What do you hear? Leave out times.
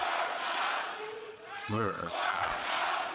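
Wrestling arena crowd cheering and chanting.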